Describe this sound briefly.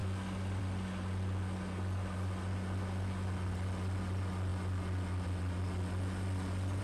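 Komatsu crawler bulldozer's diesel engine running hard as the dozer pushes dirt, a loud steady drone whose pitch dips and climbs again a few times as the load changes.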